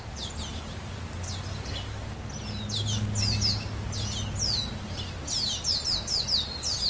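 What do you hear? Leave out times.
Small songbirds chirping over and over, many short high chirps that each slide down in pitch, over a faint low background hum.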